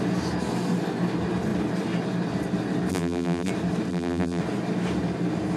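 Steady machine hum in a commercial kitchen, with a few faint light scrapes and ticks as a metal spatula works a crepe loose on a crepe griddle and the crepe is folded over.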